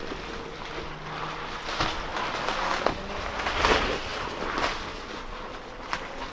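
Footsteps through forest undergrowth, with spruce branches brushing and rustling past, in swells about once a second. A few sharp snaps of twigs come near the end.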